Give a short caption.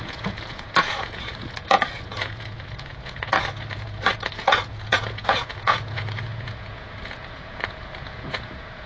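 Food frying in a metal pan with a steady, faint crackle.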